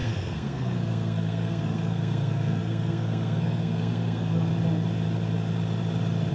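Kawasaki H2 SX SE+ supercharged inline-four idling through an Akrapovič exhaust. A quick throttle blip right at the start falls back within about a second to a steady idle.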